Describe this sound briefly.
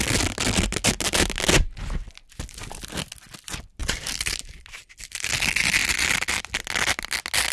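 Velcro hook-and-loop being peeled apart close to the microphone: a white hook-side circle pulled off blue loop fabric, giving long crunchy ripping stretches with short pauses between pulls.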